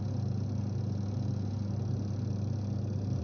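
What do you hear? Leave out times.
Sharp Aqua Magic twin-tub washing machine's wash motor humming steadily as the pulsator turns after repair.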